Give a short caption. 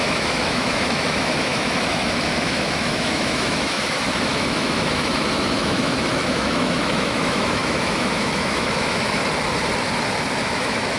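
Floodwater pouring over a concrete dam spillway: a steady rushing of falling, foaming water.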